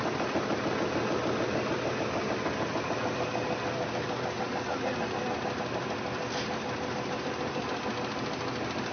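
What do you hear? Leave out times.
XPX MDC-SD-330 servo-driven flatbed die-cutting machine running, its die stamping self-adhesive label stock in a fast, even rhythm over a steady machine hum.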